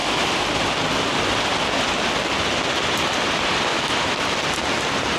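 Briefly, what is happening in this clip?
Heavy rain falling on a city street, a steady hiss that swells and eases a few times.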